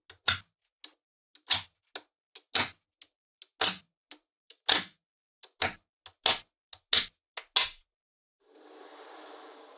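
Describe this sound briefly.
Small magnetic balls clicking into place.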